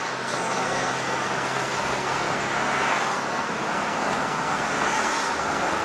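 Steady road noise of a moving car, heard from inside it: a continuous rush of tyres and traffic over a low engine hum.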